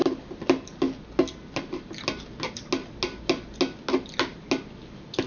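Mouth sounds of a person chewing food: a run of short smacking clicks, about three a second and unevenly spaced.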